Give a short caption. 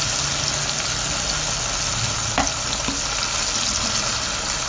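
Liver pieces frying in hot oil in a pan.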